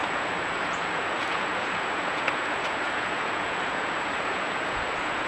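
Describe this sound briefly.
A trail camera's microphone picks up a low, steady hiss with a thin, constant high whine. A few faint ticks and soft rustles of white-tailed deer in frosted dry leaves sound close by.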